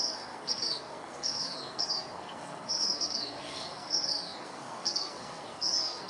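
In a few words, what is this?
bird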